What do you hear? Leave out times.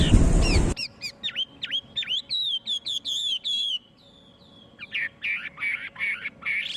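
Songbirds chirping and singing in quick runs of short, high notes that sweep up and down, with brief pauses between runs.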